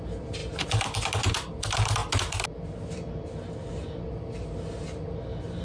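A wide-tooth comb raking through hair as it is combed out, in two bursts of quick scratchy clicks about a second and one and a half seconds in, over a faint steady hum.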